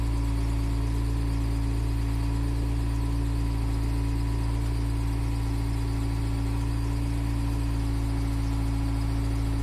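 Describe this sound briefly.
Backhoe loader's diesel engine running steadily as the machine drives along, heard from the cab, with a constant whine riding over the engine note.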